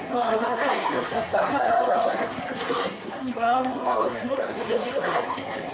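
Indistinct chatter of several people talking at once in a room, with no single clear voice.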